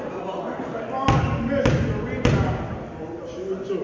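Basketball bounced three times on a hardwood gym floor, about half a second apart, in a free-throw dribble routine. Voices chatter in the background.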